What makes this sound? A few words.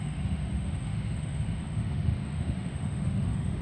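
jet engine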